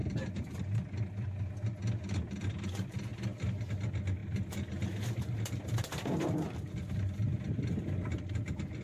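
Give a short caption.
Small boat engine running steadily at a low pitch, with scattered clicks and knocks over it.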